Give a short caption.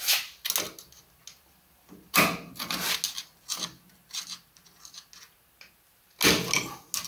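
Steel snap ring being forced into its groove on a tractor PTO bearing quill by thumb and screwdriver: irregular metal clicks, scrapes and small rattles.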